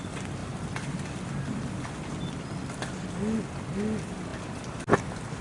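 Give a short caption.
Steady light rain with scattered sharp drop ticks.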